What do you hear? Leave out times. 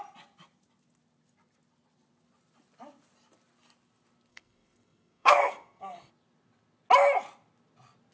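A beagle barking repeatedly at squirrels in a tree, in bursts of short barks. Some calls are drawn out into longer, wavering bays.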